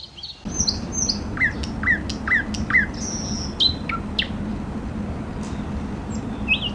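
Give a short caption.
Common nightingale singing: a varied run of separate phrases of sharp whistles, rapid repeated notes and a couple of longer buzzy rattles, with short pauses between phrases.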